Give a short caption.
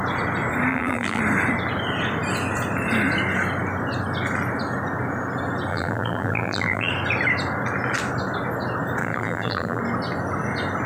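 Small birds chirping now and then over a steady, even background noise.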